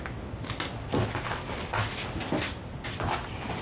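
Thin paper napkins rustling and crinkling as they are handled and smoothed flat on a table, with a few sharp taps, the loudest about a second in.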